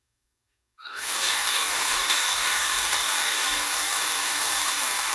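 Power drill spinning up about half a second in and then running steadily, twisting cords of plastic-bag strips into rope.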